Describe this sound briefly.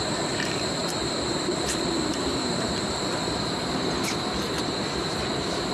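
Steady, high-pitched chorus of night insects such as crickets, with a few scattered short clicks.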